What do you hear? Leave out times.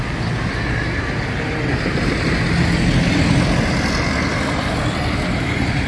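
Steady outdoor street noise, mostly road traffic.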